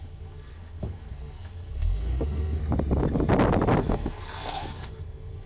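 Steady wind and road rumble. Past the midpoint comes a loud scraping burst of a little over a second: longboard wheels sliding sideways across the asphalt as the rider puts a hand down for a slide.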